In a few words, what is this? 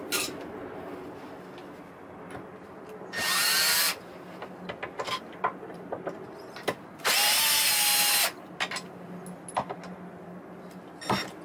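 power drill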